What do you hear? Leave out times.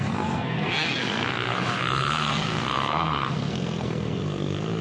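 Motocross dirt bike engines revving as the bikes race over the track, the pitch rising and falling with the throttle.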